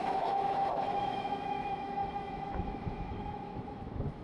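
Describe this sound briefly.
TTC T1 subway train pulling out of a station: a steady motor whine that rises slightly in pitch as it picks up speed, over the rumble of the wheels on the rails.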